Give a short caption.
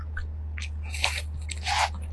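Close-miked eating of breaded fried seafood cheese balls.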